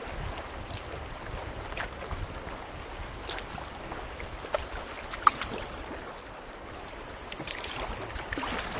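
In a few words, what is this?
river rapids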